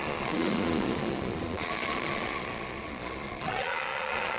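Badminton doubles rally: a low thump of footfalls on the court about half a second in, a sharp racket strike on the shuttlecock a little later, and a voice near the end, over steady hall noise.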